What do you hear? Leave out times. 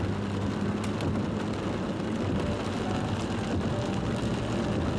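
Heavy rain pelting a moving car, heard from inside the cabin, over the steady hiss of tyres on a flooded road and the low hum of the engine.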